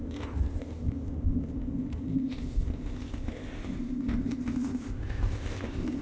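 Plastic bag and paper mailing envelope rustling and crinkling in the hands in short scattered bursts, over a steady low rumble and hum.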